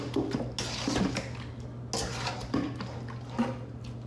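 A metal spoon scrapes and clatters against a stainless steel mixing bowl in about four strokes as raw chicken pieces are tossed in a wet seasoning.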